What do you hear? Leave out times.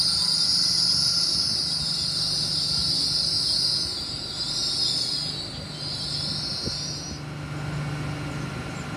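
GWR Class 800 intercity train pulling into a station and slowing to a stop.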